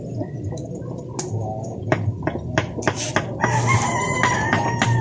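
Kitchen knife slicing a pineapple on a wooden cutting board: a run of sharp knocks, about three a second. A rooster crows over the last two seconds.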